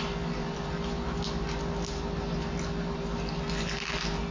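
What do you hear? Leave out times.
Close-up mouth sounds of a lettuce wrap with grilled beef being bitten and chewed.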